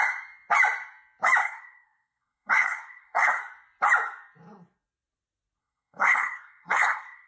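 Maltese dog barking, eight barks in all: three in quick succession, a short pause, three more followed by a brief lower sound, then two more near the end.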